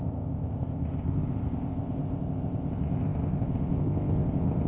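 TVS Apache RR 310's single-cylinder engine running as the bike is ridden through a bend, with road noise under it. Its pitch climbs slightly near the end as the bike picks up speed.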